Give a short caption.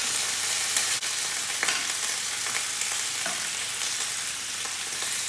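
Chicken pieces searing in a lightly oiled non-stick frying pan on high heat.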